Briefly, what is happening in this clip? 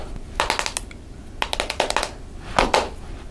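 Long press-on fingernails tapping on a smartphone screen while typing: quick runs of sharp clicks with short pauses between.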